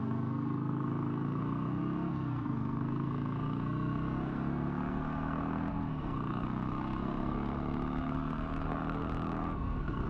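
1991 Harley-Davidson FXLR's V-twin engine accelerating through the gears. Its pitch climbs steadily, then drops at upshifts about two and a half seconds in, about six seconds in, and at the end.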